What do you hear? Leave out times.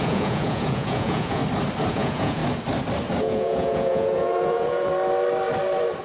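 Wilmington & Western No. 58 steam locomotive passing with its coaches, the wheels clicking over the rail joints.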